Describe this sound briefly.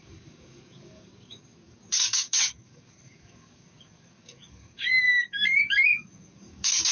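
Female white-rumped shama calling: sets of three quick harsh notes alternating with short whistled phrases.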